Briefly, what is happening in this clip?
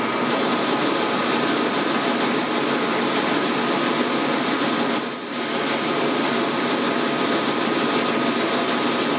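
Benchtop drill press running steadily.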